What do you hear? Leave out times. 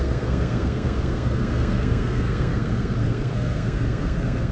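Steady low rumble of city street background noise.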